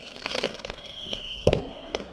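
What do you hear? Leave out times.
Aerial fireworks going off continuously: a steady run of bangs, pops and crackles.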